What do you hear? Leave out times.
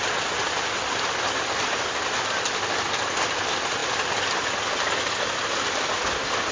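Heavy rain falling steadily, an even hiss of a downpour on grass and wet ground.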